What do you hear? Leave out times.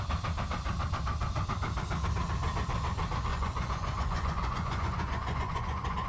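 A 7½-inch-gauge ride-on miniature train approaching.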